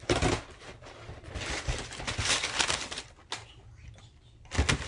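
Cardboard Priority Mail shipping box being pulled open by hand: tape tearing, cardboard flaps scraping and packing material rustling in several bursts, loudest just before the end.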